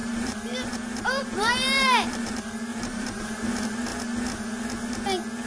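A voice making several rising-and-falling swooping "whoo" sounds over a steady buzzing hum. Both stop abruptly at the very end.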